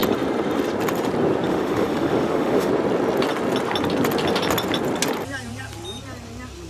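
Wind rushing over the microphone and road noise from an electric three-wheeler being ridden on a concrete road, with many small clicks and rattles. It cuts off suddenly about five and a half seconds in, leaving a much quieter open-air background.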